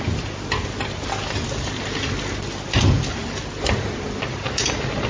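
Chopsticks clicking against the pan while breaking up instant ramen blocks simmering in water: a few light knocks, the loudest about two and a half seconds in, over a faint steady hiss of the simmering water.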